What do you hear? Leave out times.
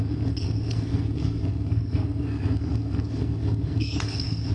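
Steady low rumble of room noise, with sports shoes squeaking sharply on the wooden court floor a few times as the players move.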